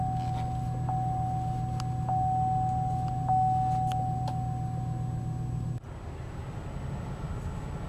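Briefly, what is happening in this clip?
Keys jangling and clicking.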